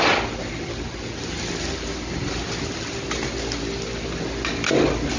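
Handling noise from a solar panel being moved over its clear plastic packaging: a short crinkling burst at the start and another about four and a half seconds in. A steady low hum runs underneath.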